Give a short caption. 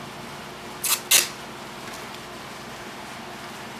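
Clear tape being pulled off the roll and cut with scissors to mend a paper picture book.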